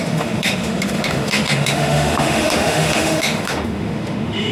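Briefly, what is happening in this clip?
Metal spoon clinking and scraping against a steel pan and a glass bowl as a chunky paneer-and-vegetable filling is scraped out and stirred into a sauce.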